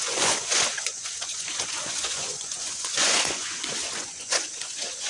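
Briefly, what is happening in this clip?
Footsteps crunching on dry leaf litter and leaves and branches brushing against the body and the camera as someone pushes through forest undergrowth, in irregular rustles.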